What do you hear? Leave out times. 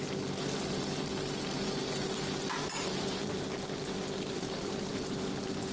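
Shrimp sizzling steadily as they fry in garlic butter in a pan, over a steady low hum.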